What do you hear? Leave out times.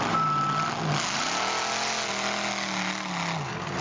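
Big 4x4 mega mud truck engine revving hard, its pitch climbing and dropping off again and again as the truck drives and jumps over dirt mounds.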